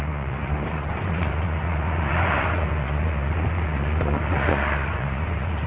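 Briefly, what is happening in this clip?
Engine and road noise of an owner-type jeep heard from inside while driving.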